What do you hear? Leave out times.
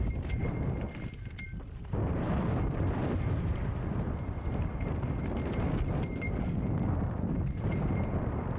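Mountain bike riding down rocky dirt singletrack, heard from a camera on the rider or bike: tyres crunching over loose rock, the bike and mount rattling and clattering, and wind on the microphone.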